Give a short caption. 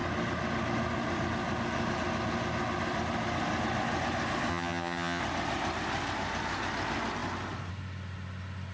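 Diesel engine of heavy road-building machinery running steadily.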